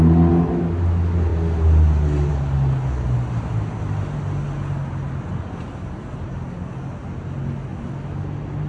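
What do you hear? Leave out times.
City street traffic.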